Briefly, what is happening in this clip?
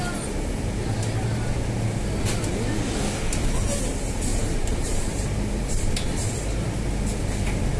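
Scania N320 city bus's diesel engine running steadily while the bus drives along, heard inside the cabin as a steady low drone, with occasional sharp clicks from inside the bus.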